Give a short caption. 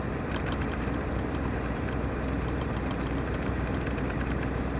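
Engine and road noise of a vehicle cruising on a motorway.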